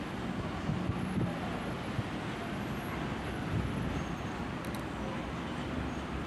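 R62A subway train running along an elevated track as it approaches, a steady noise mixed with city street traffic, with a few low knocks about a second in.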